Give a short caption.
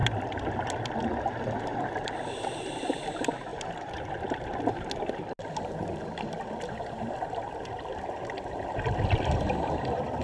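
Underwater sound heard through a camera housing.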